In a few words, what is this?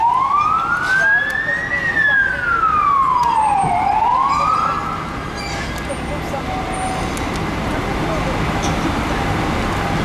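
siren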